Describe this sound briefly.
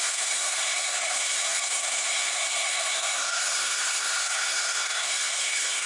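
Handheld embossing heat tool running, a steady hiss of blown air with a motor whine, used to heat stamped card panels.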